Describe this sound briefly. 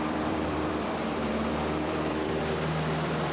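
Cockpit noise of a Mudry CAP 10B in flight: its four-cylinder Lycoming engine and propeller drone steadily under heavy wind rush.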